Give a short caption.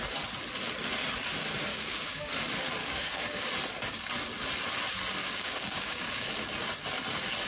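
Thin plastic cape crinkling and rustling continuously as it is twisted and tied around the head like a bonnet.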